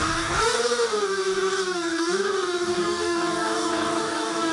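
Motor and propeller of a small model UAV, heard from its onboard camera. The pitch rises sharply at the start as the throttle comes up, dips and climbs again twice, then holds a steady whine.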